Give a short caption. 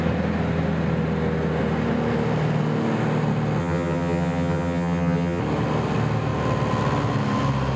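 CAP 10 aerobatic plane's four-cylinder Lycoming engine and propeller running steadily, heard inside the cockpit with airflow noise.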